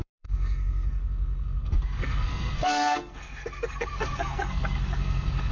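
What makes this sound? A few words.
train horn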